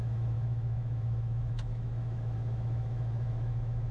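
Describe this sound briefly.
Combine harvester's engine running with a steady, loud low drone as the machine drives off on the road.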